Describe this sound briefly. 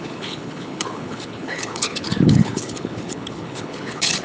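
Small steel trowel scraping and pressing wet cement mortar against a metal straightedge held on a rendered wall, in many short strokes with light clicks.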